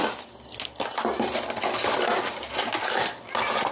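A cardboard box and the plastic-wrapped packs inside it being torn open and handled: crinkling and rustling, with scattered light knocks on the countertop. The loudest rustle comes right at the start.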